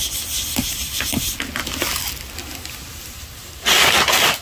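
A few faint clicks, then a brief rustle about four seconds in: handling noise.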